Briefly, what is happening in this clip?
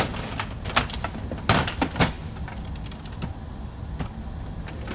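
Desk handling noise.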